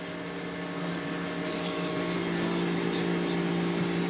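A steady motor-like hum with a low fixed pitch, growing a little louder about halfway through.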